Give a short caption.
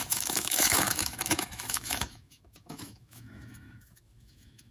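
Foil wrapper of a Panini Contenders football card pack being torn open and crinkled.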